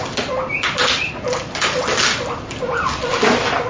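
Pet guinea pigs squeaking and wheeking in short high calls, begging at the sight of fresh vegetables, over the crinkle of a plastic grocery bag being handled.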